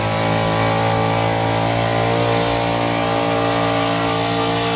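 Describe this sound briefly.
A Dodge 4x4 pickup's engine runs at full throttle, pulling a weight-transfer sled in a truck pull.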